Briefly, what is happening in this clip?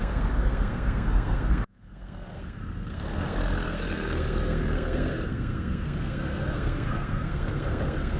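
City street ambience of traffic.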